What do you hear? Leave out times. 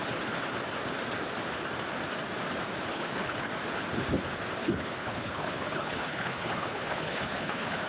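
Heavy rain pouring steadily.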